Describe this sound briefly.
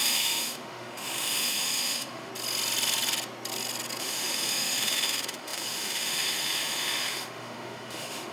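Turning tool cutting into a mahogany blank spinning on a wood lathe, hollowing out a bowl's inside.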